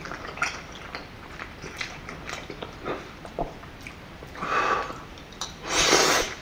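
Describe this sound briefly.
A person chewing a mouthful of creamy penne pasta with peas and béchamel, close to the microphone: many small wet mouth clicks and smacks.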